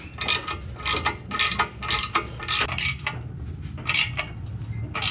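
Ratchet wrench clicking in short strokes as it tightens the nuts of an exhaust pipe clamp, with a brief pause about three seconds in.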